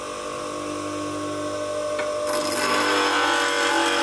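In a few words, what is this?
bench grinder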